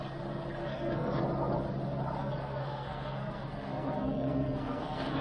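A helicopter flying overhead: a steady low hum with a few held tones.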